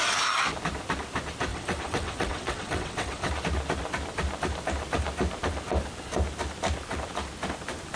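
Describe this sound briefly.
Hands pulling apart and shredding cooked chicken on a plastic mat: a run of irregular small tearing and rubbing sounds.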